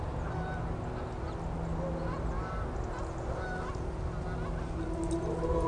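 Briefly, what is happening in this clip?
Flock of geese honking in flight, short calls repeated through the skein, over a low steady rumble.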